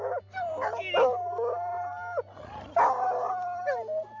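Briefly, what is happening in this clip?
A pack of hounds baying together.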